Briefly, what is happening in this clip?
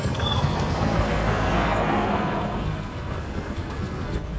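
Busy city road traffic: a steady din of buses, trucks, auto-rickshaws and motorbikes running.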